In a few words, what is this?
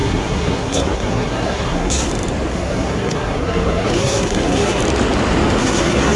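surf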